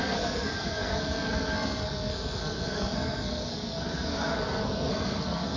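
Jet engines of a Boeing 757-200 climbing out after takeoff: a steady rumble with faint whining tones that slowly fall in pitch.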